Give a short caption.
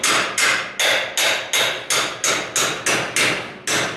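Hammer tapping a bolt through the power steering rack's mounting bracket on the steel chassis frame.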